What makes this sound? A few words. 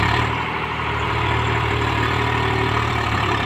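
tractor engine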